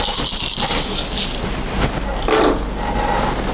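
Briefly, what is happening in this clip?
A handful of cowrie shells rattling and clicking against each other as they are shaken in the hands for a divination cast.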